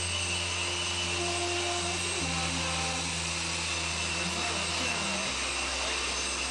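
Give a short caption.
The twin Williams FJ44 turbofan engines of a Cessna Citation CJ2 running at taxi power: a steady, loud rushing whine with high whistling tones as the jet taxis past and turns away.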